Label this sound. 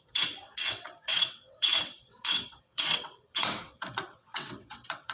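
ratchet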